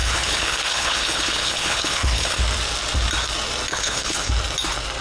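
Beaten eggs poured into a hot non-stick frying pan of wilted spinach, sizzling steadily, with a few sharp crackles and pops between about three and five seconds in.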